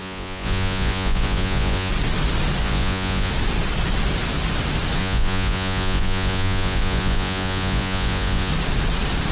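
A faint hiss cuts, under a second in, to the loud, steady rush of a small waterfall, white water cascading over rocks in a mountain stream.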